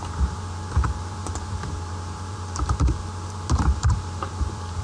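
Computer keyboard typing: a few scattered keystrokes, the loudest a little past the middle, over a steady low hum.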